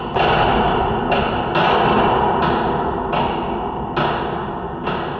Wind in a construction barrier, an old thread hits the grid. Audiotalaia contact microphones.